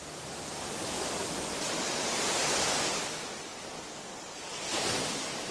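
Ocean surf washing onto a beach: one wave swells up and recedes, and another comes in near the end.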